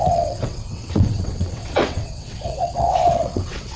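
Spotted doves cooing: one drawn-out coo at the start and another about two and a half seconds in. Two sharp knocks come in between, the first the loudest sound.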